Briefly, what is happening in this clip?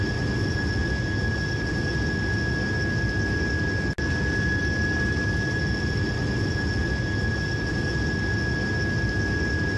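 Train running steadily.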